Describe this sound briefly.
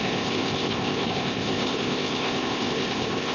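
Electric kitchen mixer grinder running at speed, grinding tomatoes into paste.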